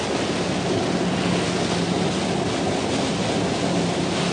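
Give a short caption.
Heavy rain and road noise inside a moving car's cabin: a steady wash of noise with a low, even drone underneath.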